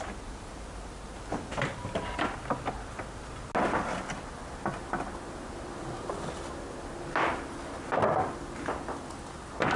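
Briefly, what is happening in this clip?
Irregular sharp knocks and thuds, about a dozen spread unevenly.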